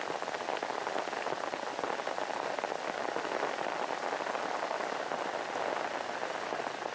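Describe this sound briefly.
Heavy rain falling steadily: a dense, even hiss of drops with no let-up.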